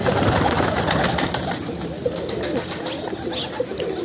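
Flock of domestic pigeons cooing, many short overlapping calls, with light scattered clicks as they peck at a feeding trough.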